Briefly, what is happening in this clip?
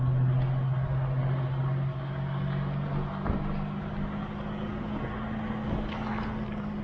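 Motor vehicle driving.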